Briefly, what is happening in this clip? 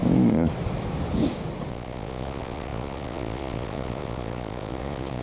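Wind buffeting the microphone over a steady low rush, swelling in gusts.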